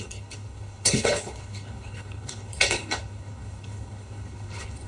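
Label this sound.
kitchen utensils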